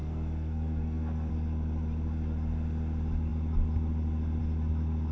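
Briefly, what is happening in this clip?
A passenger ferry's engines running steadily under way, a low even drone, with water rushing past the hull. A few brief knocks.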